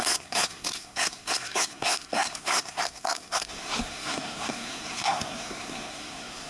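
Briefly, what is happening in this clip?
Water poured from a bowl into a metal pot of rice, splashing and swishing as the rice is washed.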